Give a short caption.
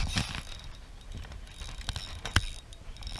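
Shimano Nasci 1000 spinning reel being cranked, a soft mechanical whirr with fine ticking, over wind buffeting the microphone.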